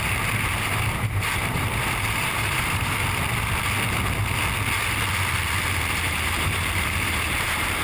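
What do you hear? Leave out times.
Freefall airstream rushing over a helmet-mounted GoPro camera's microphone, loud and steady.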